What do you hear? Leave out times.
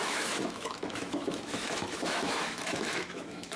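Laptop packaging being handled: plastic wrap and bags crinkling and cardboard inserts rustling, with scattered knocks and clicks as parts are set down on a hard counter.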